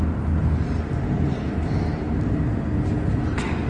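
A low, uneven rumble of background noise with a single short click about three and a half seconds in.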